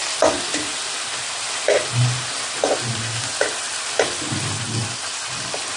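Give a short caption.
Strips of sirloin steak sizzling in hot oil in a frying pan, the sizzle easing slowly as the pan settles. Scattered sharp clicks and taps of a metal fork against the pan and plate as the pieces are laid out in a single layer.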